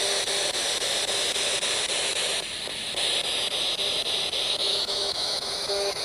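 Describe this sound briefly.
Handheld spirit box (radio-sweep ghost box) giving out a steady hiss of radio static, with faint regular ticks and a faint tone that comes and goes.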